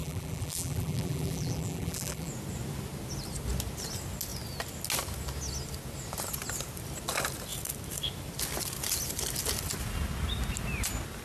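Dry sticks clicking and knocking together as they are picked up and laid onto a pile by hand: about a dozen sharp, scattered clicks over a low rumble, with small birds chirping faintly in the background.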